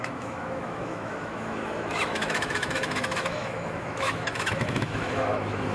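Keeway Cafe Racer 152's single-cylinder four-stroke engine running through an aftermarket bullet-style bottle exhaust pipe, the throttle blipped a few times with clusters of sharp pops from the exhaust. The owner judges from it that the bike needs tuning.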